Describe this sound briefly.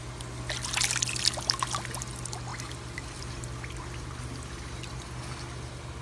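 Pool water splashing and trickling around a Labrador paddling.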